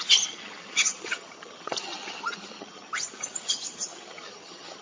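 Infant pig-tailed macaque crying in distress: short, high-pitched squeals that sweep up and back down. Two come near the start, one about a second in, and three follow in quick succession a little after three seconds.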